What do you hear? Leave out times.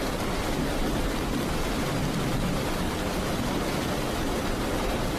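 Steady rain falling, with low rumbles of thunder that swell and fade several times.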